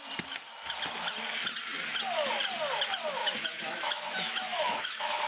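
Battery-powered walking toy animals working on a hard floor: small motors and gears whir and tick with a fast rattle, and a run of short falling squeaks fills the middle.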